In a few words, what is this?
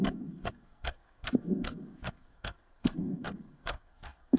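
clock ticking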